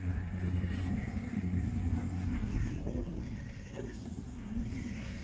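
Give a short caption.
Street traffic.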